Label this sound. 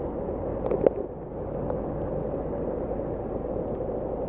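rain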